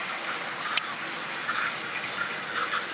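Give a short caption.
Model railway trains running on the track: a steady rolling rattle of locomotives and wagons with small clicks of wheels over rail joints. It swells and fades as the trains pass.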